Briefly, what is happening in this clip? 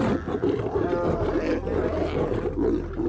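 Lions snarling and roaring in a scuffle over a kill.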